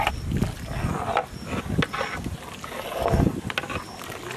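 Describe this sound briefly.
A long-handled metal skimmer ladle stirring a big pot of soup: liquid sloshing and swirling in surges, with irregular clinks and knocks of the ladle against the metal pot.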